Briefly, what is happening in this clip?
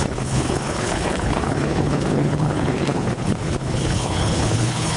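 DJI Phantom quadcopter's motors and propellers buzzing steadily close to the mounted camera, the pitch shifting several times. Wind buffets the microphone throughout.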